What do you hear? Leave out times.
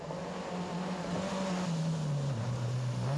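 Two rally cars in turn driving hard along a gravel stage.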